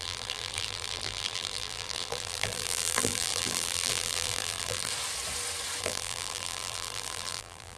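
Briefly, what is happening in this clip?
Chopped onions sizzling steadily in hot olive oil in an aluminium pot, frying until they turn brown.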